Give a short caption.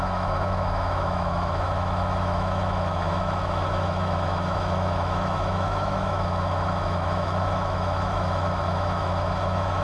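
Blade 350 QX quadcopter's four motors and propellers running with a steady, unbroken buzz, picked up close by the camera mounted on the drone itself.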